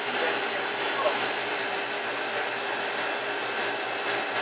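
Steady mechanical hiss, like moving air, with a faint low hum underneath.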